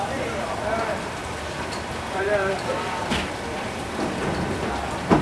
Fruits and vegetables wholesale market
Sony Hi-MD MZ-RH1 +Sony ECM-MS907
8 March 2012, 05:44